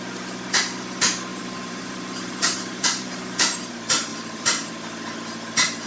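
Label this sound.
brazing torch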